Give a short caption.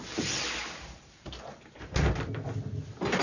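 Handling knocks and clicks as a Cuckoo rice cooker's lid is opened and its metal inner pot is handled, each a short separate knock.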